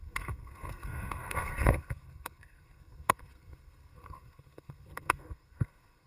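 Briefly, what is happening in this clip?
Scattered sharp clicks and knocks of hang glider gear and the camera mount being handled.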